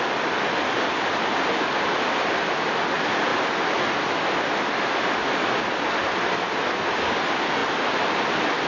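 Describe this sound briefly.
Azusa River, a fast, clear mountain river, rushing steadily over its stony bed.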